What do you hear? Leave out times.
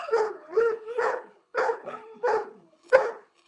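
Two pet dogs howling together in a long run of wavering howls, broken by brief pauses.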